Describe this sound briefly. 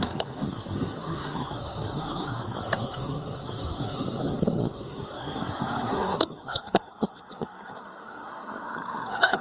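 Wind rumbling on a handheld phone's microphone while riding a bicycle.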